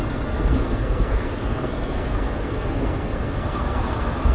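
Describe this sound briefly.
Semi-truck engine and tyre noise heard inside the cab while driving slowly down a street, a steady low rumble.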